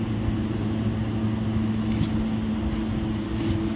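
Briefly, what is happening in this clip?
Steady low electric hum of a running appliance motor.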